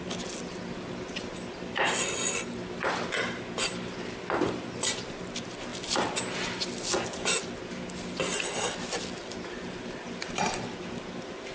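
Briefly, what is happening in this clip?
Kitchen knife chopping green onions on a thick wooden chopping board: irregular sharp knocks of the blade striking the wood, coming in scattered runs.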